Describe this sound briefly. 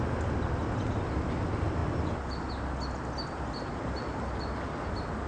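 Outdoor ambience with a steady low rumble and a bird chirping. Its short, high chirps come a few at a time early on.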